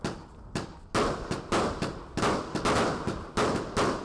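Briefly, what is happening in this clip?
Lesli 'Carmageddon' firework battery firing shot after shot: sharp launch thumps and aerial bursts with crackle.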